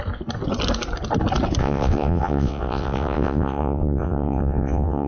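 Mountain bike rolling fast down a dirt forest singletrack: tyres running over the trail and a dense, irregular clatter of clicks and knocks from the bike over bumps, over a steady low rumble.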